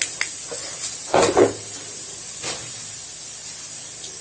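A few light knocks and clicks, the loudest about one and a half seconds in, over a faint steady hum.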